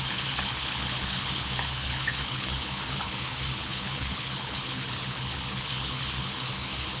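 Porcini mushrooms frying in oil in a frying pan, a steady sizzle as cream is poured in over them, with a few faint pops.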